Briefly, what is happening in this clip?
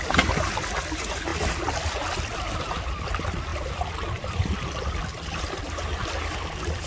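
Sea water splashing and trickling against the hull of an inflatable kayak moving through a strong current, over a steady low rumble, with scattered small knocks and splashes.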